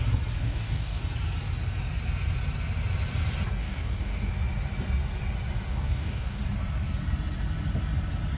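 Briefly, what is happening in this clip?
Steady cabin noise of an Embraer E190-E2 airliner in cruise: a constant deep roar of airflow and engines.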